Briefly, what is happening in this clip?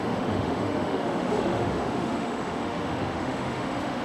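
Steady, even outdoor background noise with no distinct events.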